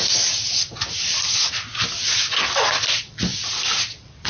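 A large diamond painting canvas and its protective paper cover rustling and rubbing as hands handle and smooth the sheet flat on the table, in several bursts with short pauses.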